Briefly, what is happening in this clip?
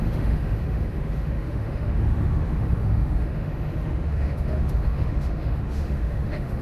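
Nissan March 12SR hatchback with its 1.2-litre four-cylinder engine, heard from inside the cabin while cruising on an asphalt road: a steady low engine and tyre rumble with road and wind noise, level throughout.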